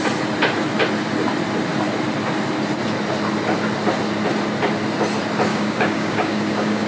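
Steady mechanical hum of a kitchen workroom, with scattered light taps and clicks as small wooden rolling pins and a wooden spatula work on the table while dumplings are rolled and filled.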